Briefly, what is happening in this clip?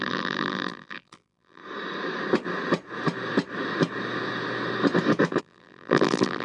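Static hiss from a 1963 RCA vacuum-tube television's speaker, with no signal fed in, broken by sharp crackles and pops.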